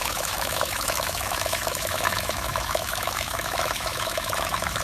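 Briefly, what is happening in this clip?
Water trickling and splashing from the wooden rim of a stone water basin onto a hand and the stone below, a steady spattering trickle.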